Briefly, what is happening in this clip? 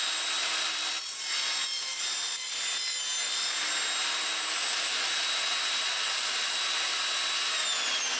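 Evolution Rage 5-S table saw with its multi-material blade cutting through a piece of timber studded with steel tacks.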